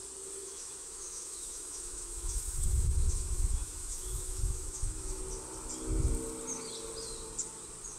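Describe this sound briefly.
Steady chorus of autumn insects chirping in the background.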